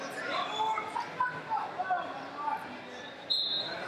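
Shouting voices of coaches and spectators around a wrestling mat, echoing in a large hall, with a short high whistle blast near the end.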